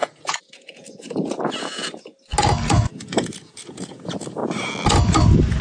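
Metal clinks, knocks and scraping of a socket and torque wrench being handled at a car's wheel nut. A few faint clicks come early, a sharper cluster of knocks comes about two and a half seconds in, and a longer stretch of clinking and rustling comes near the end as the socket is seated on the nut.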